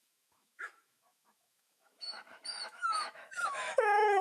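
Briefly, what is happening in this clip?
A husky's talking vocalization: a drawn-out whining howl that slides down in pitch, the loudest sound here.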